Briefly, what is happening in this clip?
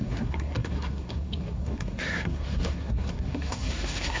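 Close-up chewing and biting on a Philly cheesesteak sub, with small clicks and paper-wrapper rustles, over a steady low hum.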